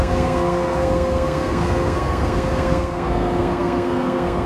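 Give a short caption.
A berthing car ferry's diesel engines running close by: a steady drone with several held tones over a low rumble.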